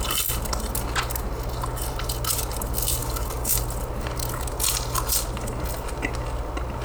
Sound effects > Human sounds and actions
FOODEat-Blue Snowball Microphone Kettle Corn Nicholas Judy TDC
Eating kettle corn.
eat, human, Blue-brand, Blue-Snowball, kettle-corn, foley